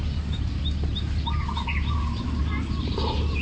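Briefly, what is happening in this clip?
Birds calling in the background.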